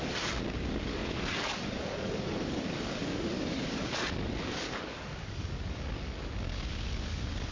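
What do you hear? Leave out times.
Freefall wind rushing over a skydiver's camera microphone.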